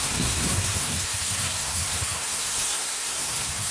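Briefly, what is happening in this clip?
Heavy monsoon rain pouring steadily, a dense even hiss.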